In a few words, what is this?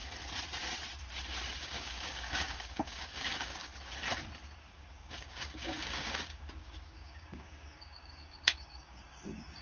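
asparagus snapping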